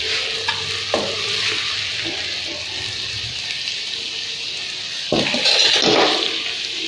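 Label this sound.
plate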